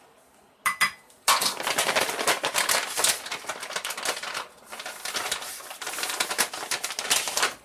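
Stiff almond flour pouch crinkling as it is handled: a dense, rapid crackle for about six seconds that stops just before the end, after a couple of sharp clicks about a second in.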